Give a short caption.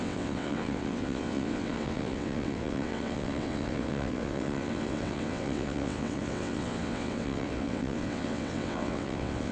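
Double-stack container freight train rolling past at speed: a steady, loud rush of steel wheels on rail with the clickety-clack of wheels over the rails.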